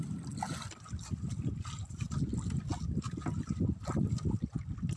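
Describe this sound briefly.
Water splashing and trickling around a small wooden fishing boat, broken by irregular knocks and handling thumps as fishing gear is worked over the side.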